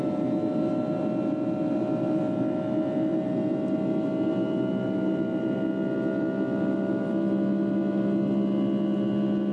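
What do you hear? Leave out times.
Cabin noise of a Boeing 757-200 climbing after take-off: the loud, steady drone of its Rolls-Royce RB211 jet engines, with several humming tones.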